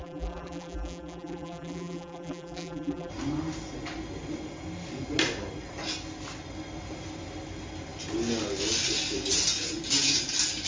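Long iron oven rod scraping and clattering inside a sangak bread oven, loudest from about seven and a half seconds in. Before that there is low bakery room noise with an occasional single knock.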